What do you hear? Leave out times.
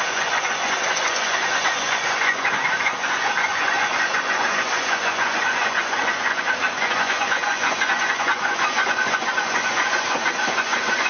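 Manx Electric Railway open crossbench electric tramcar running along the track: a steady rumble and hiss of wheels on rail, mixed with wind over the microphone on the open front platform.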